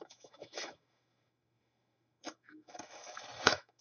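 Hands handling a cardboard collectibles box on a table: a few light taps and clicks, a quiet pause, then about a second of scraping as the box is slid across paper, ending in a sharp knock just before the end.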